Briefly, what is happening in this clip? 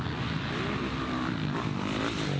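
Motocross bikes racing, their engines revving up and easing off, the pitch rising and falling again and again as riders work the throttle over jumps and through corners.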